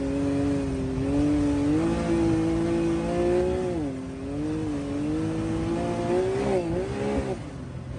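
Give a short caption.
2022 Can-Am Maverick X3's turbocharged three-cylinder engine with a Yoshimura exhaust, heard from inside the cab while driving, revving up and down again and again.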